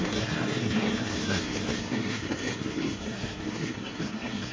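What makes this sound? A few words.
passenger train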